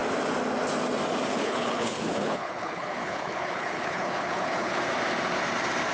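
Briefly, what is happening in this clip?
Lorries driving on a paved road close to the microphone.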